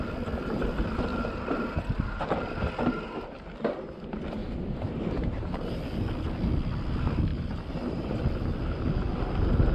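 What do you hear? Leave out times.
YT Capra full-suspension mountain bike descending a dirt trail: a steady rush of tyres on dirt with constant rattling from the bike, and sharper knocks as it hits bumps.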